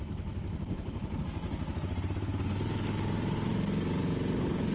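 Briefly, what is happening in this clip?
Motorcycle engine running steadily while being ridden, its note rising and falling a little as the speed changes.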